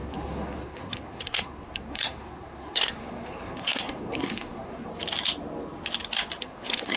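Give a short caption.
Valk 3 speedcube being turned by hand: a quick, irregular series of short plastic clicks and clacks as its layers are turned and snap into place.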